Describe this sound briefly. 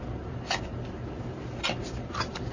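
Metal spoon scooping chopped nut mixture and pressing it into mounds on a paper-lined metal sheet pan: about a dozen short, crisp scrapes and clicks at irregular intervals, some drawn out into brief scrapes.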